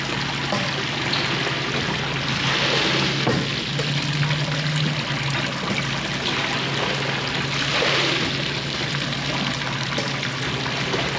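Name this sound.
water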